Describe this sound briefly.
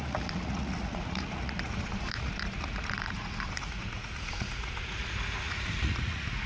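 Riding a bicycle: a steady rumble of tyres and wind on the microphone.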